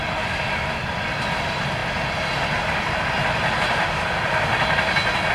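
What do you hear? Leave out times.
Coal hopper cars of a freight train rolling past, a steady rumble and rattle of steel wheels on the rails.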